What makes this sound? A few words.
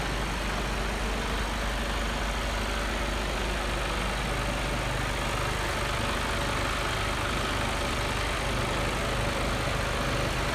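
truck engine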